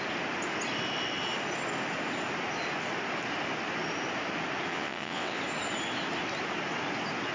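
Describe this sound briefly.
Steady rush of shallow river water flowing, with a few brief, faint bird chirps.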